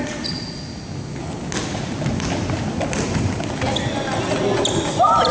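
Players' voices calling out in a large echoing gym, with a few sharp knocks from scooter hockey play on the wooden floor. There is a louder call near the end.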